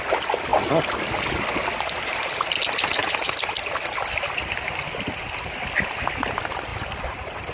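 Lake water splashing around a dog's legs as it wades through the shallows, with small waves lapping. A quick run of louder splashes comes about three seconds in.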